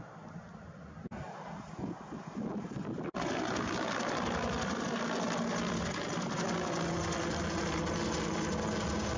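Bell UH-1 'Huey'-type firefighting helicopter with a slung water bucket flying low overhead: steady turbine and rotor noise. It jumps louder at a break about three seconds in and then holds steady.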